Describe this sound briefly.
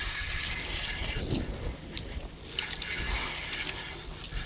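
Spinning reel being cranked to retrieve line, its gears whirring steadily.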